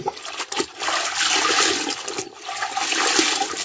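A hand swishing a cloth around in a plastic bucket of water: a steady sloshing and splashing that builds over the first second, with a few light clicks.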